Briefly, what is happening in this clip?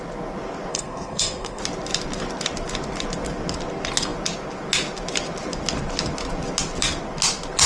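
Small precision screwdriver tightening the wire terminal screws on a wireless alarm sensor's circuit board: scattered, irregular light clicks and ticks of the driver and plastic parts, over a faint steady hum.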